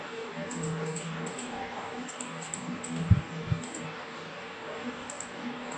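Computer mouse clicks: faint scattered clicking, with two louder clicks about three seconds in, a fraction of a second apart, over a faint steady hum.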